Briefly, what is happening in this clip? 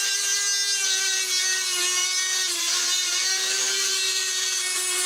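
Dremel rotary tool with an abrasive cut-off wheel grinding through a rusted exhaust flange bolt. Its high, steady motor whine sags and wavers in pitch while the wheel bites into the metal.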